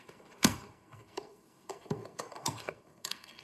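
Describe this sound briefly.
Kitchen utensils and plastic containers being handled on a counter.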